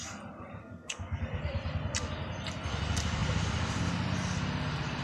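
A low, steady engine rumble comes in about a second in and grows louder, then holds, with a few light clicks of a metal spoon in the dip bowl.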